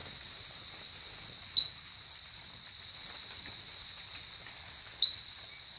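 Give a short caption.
Night-time insect chorus: a steady high-pitched drone with short, sharp chirps scattered irregularly over it, a few of them much louder than the rest.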